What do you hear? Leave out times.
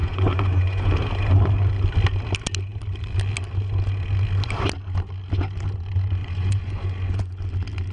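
Mountain bikes riding down a dirt trail close to the microphone.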